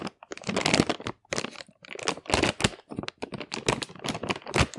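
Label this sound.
plastic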